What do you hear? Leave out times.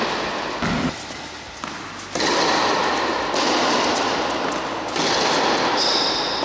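Tennis rally on an indoor hard court.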